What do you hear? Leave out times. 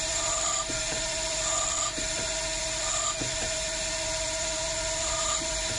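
A small lathe motor runs steadily with a constant whine as it spins a carbon fiber cue shaft.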